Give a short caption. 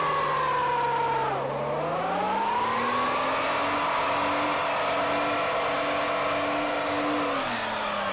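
SUV engine revving hard during a burnout.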